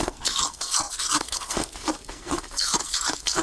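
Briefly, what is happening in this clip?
Thin balloon ice being bitten and chewed: a dense, continuous run of sharp cracks and crunches as the brittle sheets break.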